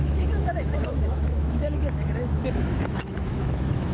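Several people talking over one another, with a steady low rumble underneath.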